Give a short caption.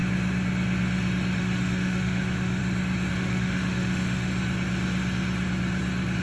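LBZ Duramax 6.6-litre turbo-diesel V8 of a 2007 Chevy Silverado idling steadily through an MBRP exhaust, held at a raised high idle while it warms up from a cold start. The pitch and loudness stay even throughout.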